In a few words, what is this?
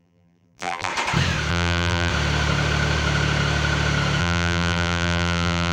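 motorcycle engine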